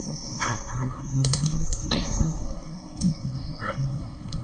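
A few quiet, scattered clicks of a computer keyboard and mouse as shortcuts are pressed, over a faint high-pitched whine that rises and falls.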